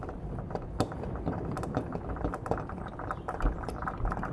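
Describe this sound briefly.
Experimental sound collage: a steady low hum under dense clicking and crackling.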